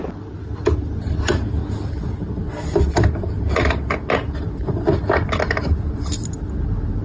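Small metal rings clicking and clinking against each other and the wooden compartments as fingers pick through a jewellery box drawer: a dozen or so light, scattered clicks, bunched most closely around the middle.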